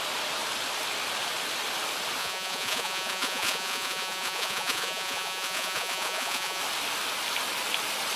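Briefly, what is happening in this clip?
Water-wall fountain: water sheeting down a wall into a shallow pool.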